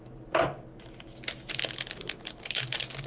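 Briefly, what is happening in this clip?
Foil wrapper of a Panini Prizm trading-card pack being torn open and crinkled.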